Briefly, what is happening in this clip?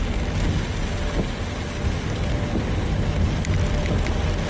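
Rain pattering on a Subaru XV's roof and windshield in scattered ticks, over the steady low rumble of the car driving on wet pavement, heard from inside the cabin.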